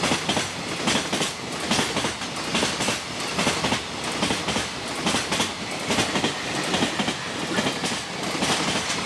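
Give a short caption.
Long freight train of container wagons passing at speed over jointed rail, its wheels beating a rapid, steady clickety-clack at the rail joints.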